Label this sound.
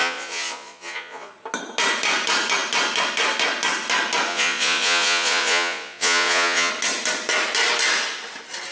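hammer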